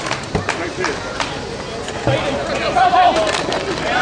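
Slowpitch softball bat striking the ball with a sharp crack at the start, followed by a few lighter clicks. Players and spectators shout and call out from about three seconds in.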